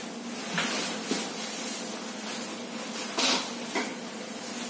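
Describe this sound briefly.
Handling noise of gear being moved about: a steady hiss with a few sharp knocks.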